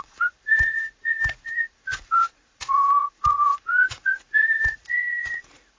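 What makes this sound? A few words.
whistling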